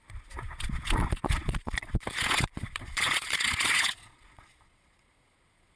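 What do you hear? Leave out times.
Dog-mounted camera bouncing as an American Staffordshire terrier runs over dry fallen leaves: dense rattling knocks and leaf rustling from its strides.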